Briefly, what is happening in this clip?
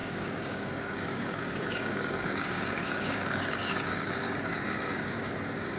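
Model diesel locomotive (Rivarossi D245, HO scale) running on sectional track: its electric motor and gears whirring and its wheels running on the rails, with a few sharp clicks.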